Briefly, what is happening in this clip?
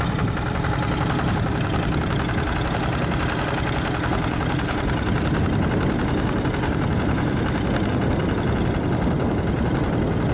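Yanmar two-wheel walking tractor's single-cylinder diesel engine running steadily under load as it drives a rotary tiller through dry soil, with a rapid, even firing beat.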